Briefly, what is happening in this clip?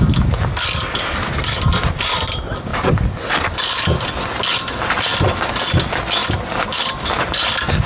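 Hand ratchet clicking in quick runs as a hex bit on an extension turns the front brake caliper guide bolt of a VW Golf Mk5.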